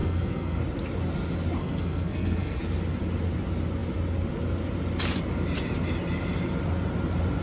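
A vehicle engine idling with a steady low hum, and a single sharp click about five seconds in.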